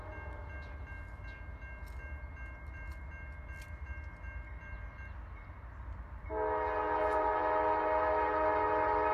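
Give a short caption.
Norfolk Southern GE Dash 9 locomotive's air horn sounding two long blasts for the grade crossing.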